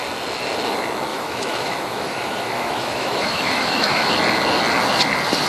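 K'NEX spirograph machine running: a steady whir from its plastic gears and turning arms, a little louder in the last couple of seconds, with a few faint clicks.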